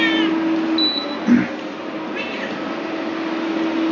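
Two short, high animal calls, each falling in pitch, about two seconds apart, over a steady low hum. A brief high beep sounds about a second in.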